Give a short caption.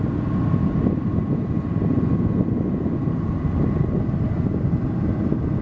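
Utility vehicle driving with its motor running steadily, with wind rumble on the microphone.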